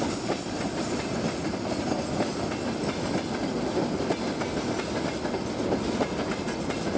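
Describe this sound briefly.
Freight train wagons rolling past: a steady rumble of steel wheels on rail with continual clickety-clack and rattling as the tank cars and open gondola wagons go by.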